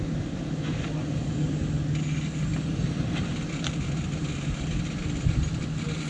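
Off-road SUV engine running at low, steady crawling revs as the vehicle climbs bare slickrock, with a low rumble. A single thump comes about five seconds in.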